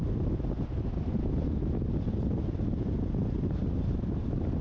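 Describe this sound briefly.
Steady low wind rumble on a car-mounted action camera's microphone while driving, with road and vehicle noise underneath.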